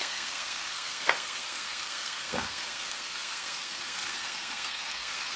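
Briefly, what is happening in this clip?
Mushrooms, sun-dried tomatoes and cheese frying in a pan: a steady sizzling hiss, with a few scattered light clicks and taps.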